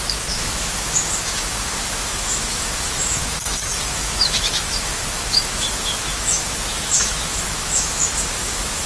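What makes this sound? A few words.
bird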